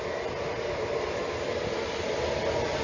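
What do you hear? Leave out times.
Electric commuter multiple unit running along the platform, its rumble growing louder as it comes close, with a whine of several tones that slowly falls in pitch.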